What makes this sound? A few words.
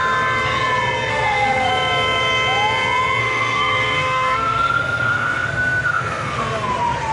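siren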